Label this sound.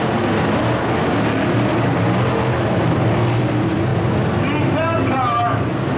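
race car engines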